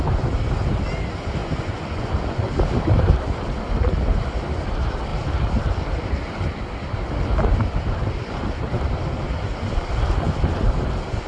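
Sea waves breaking and washing over shoreline rocks in a continuous surf noise that swells with several louder surges, mixed with a deep wind rumble on the microphone.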